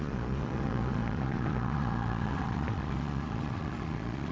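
A motor vehicle's engine running steadily as a low hum, growing a little louder between about one and three seconds in.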